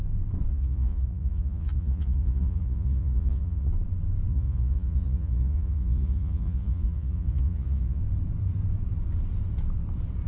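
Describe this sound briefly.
Car on the move: a steady low rumble of engine and road noise, with scattered faint clicks and knocks.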